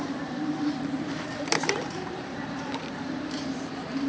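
A steady low droning hum, with two sharp clicks a little before halfway through.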